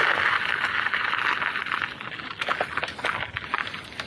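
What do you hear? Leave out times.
Bicycle tyres rolling along a path, a faint steady rushing with many small crackles from grit under the tyres.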